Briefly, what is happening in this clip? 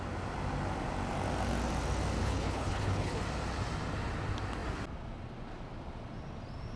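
City buses passing along a street.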